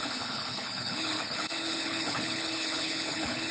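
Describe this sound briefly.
Cordless drill with a twist bit boring into a wooden board.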